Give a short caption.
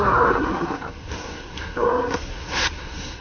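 A cat purring close up, in an even breathing rhythm.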